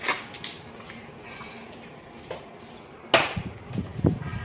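Plastic toys being handled: a couple of light clicks, then about three seconds in a louder run of knocks, clatter and rustling.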